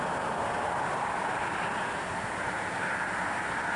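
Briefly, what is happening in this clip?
An E-flite UMX Ultrix micro RC airplane's electric motor and propeller buzz steadily in flight, swelling and easing a little as it moves, mixed with wind.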